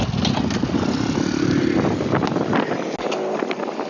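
Petrol running from a fuel-pump nozzle into a motorcycle's tank: a low rumble and rush that drops away about two and a half seconds in, with a few short clicks and knocks.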